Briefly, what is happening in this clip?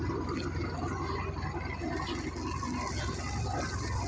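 Harbour water sloshing and splashing along moored wooden fishing boats, over a low steady hum.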